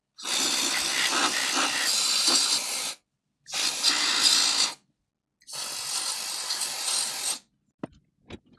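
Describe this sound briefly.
WD-40 aerosol spraying in four hissing bursts.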